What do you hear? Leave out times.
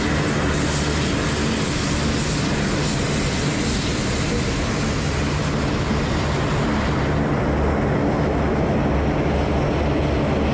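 Lockheed C-130 Hercules transport aircraft taxiing, their four-engine turboprops running with a loud, steady drone and a low propeller hum.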